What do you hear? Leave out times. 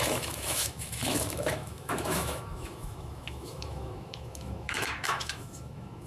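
Plastic clicks and clatter as a toy radio-control transmitter is handled and two batteries are pressed into its open battery compartment.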